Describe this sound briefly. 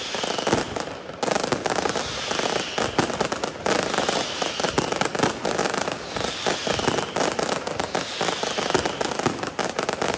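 Fireworks castillo by Pirotecnia Tomás: a dense, continuous barrage of crackling and banging shells.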